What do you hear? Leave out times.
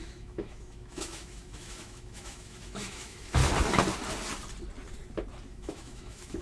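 Cardboard card boxes and packaging being handled on a table: scattered light knocks and taps.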